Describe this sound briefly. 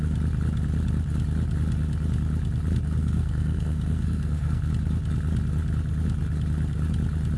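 Dodge 318 LA small-block V8 cold-started after weeks of standing.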